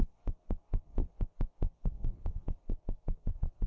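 Underwater hydrophone recording of a burbot calling: a train of loud, low knocks, about four or five a second at first, speeding up to about seven a second by the end.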